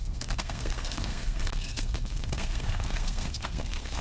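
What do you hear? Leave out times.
Hands crushing and crumbling blocks of dyed gym chalk: continuous gritty crunching and powdery crumbling.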